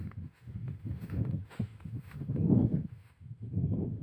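Footsteps pushing through tall grass, with stalks swishing against the legs: an uneven run of dull steps, about two or three a second.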